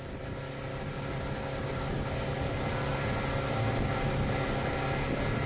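Boat's outboard motor running steadily under way, with the hiss of wake water and wind over it. The sound grows louder over the first couple of seconds, then holds steady.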